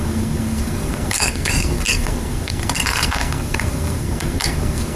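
Plastic Rubik's Cube layers being twisted by hand: scattered faint clicks and clacks, with a quick run of them about three seconds in.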